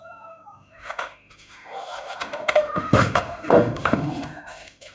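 Handling noise: cloth rustling against the microphone, with a few sharp clicks and knocks, the loudest close to four seconds in.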